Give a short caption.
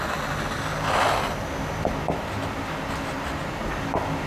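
Chalk writing on a chalkboard: faint scratchy strokes of the chalk across the board, with a string of sharp taps as the chalk strikes it.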